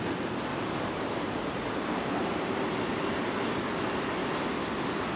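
Road traffic at a multi-lane intersection: a steady wash of car engines and tyres, with a low engine hum coming in about one and a half seconds in.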